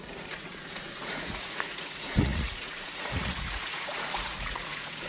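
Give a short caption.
Fat-bike tyres rolling over a wet, muddy trail.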